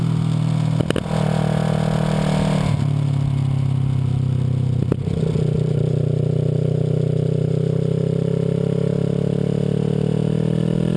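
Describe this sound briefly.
Kawasaki Ninja 650R's parallel-twin engine at track speed, heard from close by at the rear of the bike: its pitch climbs and falls through corners and straights, broken by several quick gear shifts.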